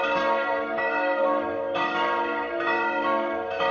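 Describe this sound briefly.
The church's swinging bells ring together close up in the belfry: a peal from two 1952 Rincker bells and a 1759 Johann Peter Bach bell, with strike notes including a' and c-sharp''. Clapper strikes fall irregularly and overlap, over a steady hum of the bells' lingering tones.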